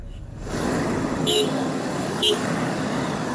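Road traffic noise that sets in about half a second in, with two short vehicle-horn toots about a second apart.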